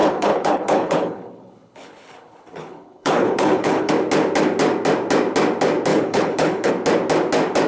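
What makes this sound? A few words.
hammer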